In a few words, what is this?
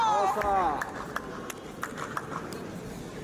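shout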